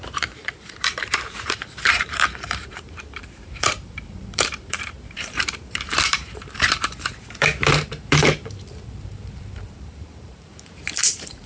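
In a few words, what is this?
slime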